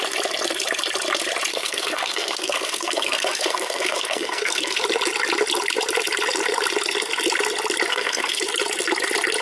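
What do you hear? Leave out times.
Small fountain: a thin stream of water from a clay statue splashing steadily into a fish pond.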